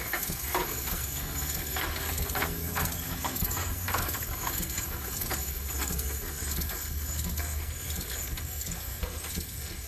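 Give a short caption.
A large engine running with a steady low rumble, with scattered clicks and knocks over it.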